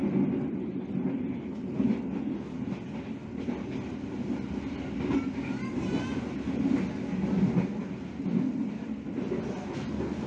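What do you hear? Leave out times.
Moving passenger train heard from inside a coach: a steady rumble of steel wheels on the rails, with clickety-clack from the rail joints.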